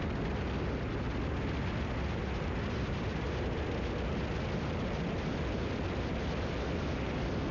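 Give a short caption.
Radio-controlled model F4U Corsair's motor and propeller running at high throttle through the takeoff run and climb-out, heard from a camera mounted on the airframe. A steady heavy rush of wind over the microphone is mixed in.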